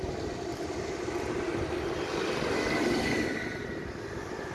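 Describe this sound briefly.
Farm tractors driving past one after another. Their diesel engines swell and fade several times as each one nears and passes.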